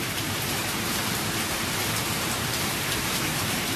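Steady rain falling, an even hiss with faint patter of drops.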